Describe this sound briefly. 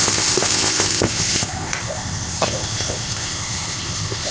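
Clatter of a bicycle rigged with a homemade spoke noisemaker to sound like a motorcycle, as it rides away.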